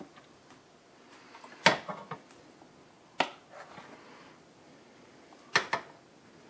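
A spoon scraping in the mixing bowl and knocking against its rim and the metal muffin tin while batter is spooned into the cups: a few sharp clinks spread out, two close together about five and a half seconds in, with soft scraping between.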